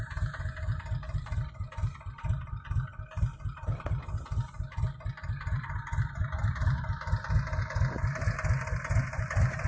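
Tractor's diesel engine idling steadily with a fast, even low beat, running the sprayer pump that feeds pesticide to the hose in the field.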